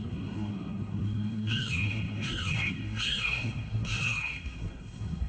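A hawk calling: four high calls, each slightly falling in pitch, given in quick succession starting nearly two seconds in.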